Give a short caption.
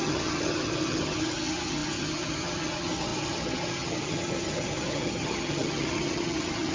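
Pressure washer running with a steady hum, its water jet hissing as it rinses soap foam off a motorcycle.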